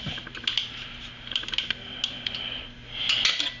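Wrench and socket clicking and clinking on metal in short irregular bursts as the swingarm pivot locknut is turned down a little at a time, the loudest cluster of clicks near the end.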